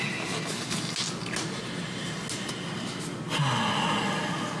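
Disposable gloves being pulled on: three sharp snaps as the glove material is tugged over the hands, then a softer noise lasting about a second.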